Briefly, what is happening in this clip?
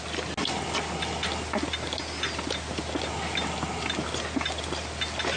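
12-day-old Akita puppies nursing at their mother: a faint, irregular run of small wet sucking smacks and clicks.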